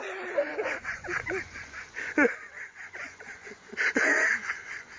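Excited yelps and exclamations from men struggling with a large live fish, with a sharp knock about two and a half seconds in and a brief rush of noise about four seconds in.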